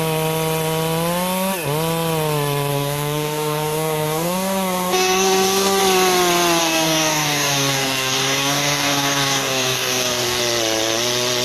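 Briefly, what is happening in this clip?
Farmertec Holzfforma G660 two-stroke chainsaw with a 36-inch bar cutting through a big log of dry hardwood, running steadily under load.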